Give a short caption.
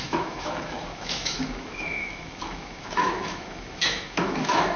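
Harzer Roller canaries in wire breeding cages: irregular sharp clicks and taps, about a dozen.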